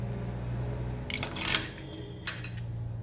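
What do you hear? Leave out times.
Metal hand tools clicking and clinking on the exposed valve train of a Honda R16 engine as the rocker-arm valve-clearance adjusters are set with a screwdriver, ring wrench and feeler gauge. The sharp clicks come at irregular intervals.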